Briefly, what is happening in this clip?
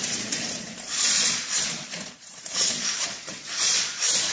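A dog barking, in several short stretches that are broken by abrupt cuts.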